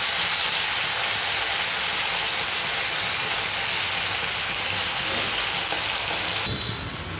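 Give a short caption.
Masala-coated prawns sizzling loudly in hot oil in a frying pan, just added and stirred with a wooden spatula.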